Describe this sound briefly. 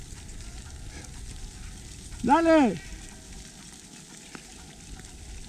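Steady hiss of wind on the microphone and loose scree shifting underfoot.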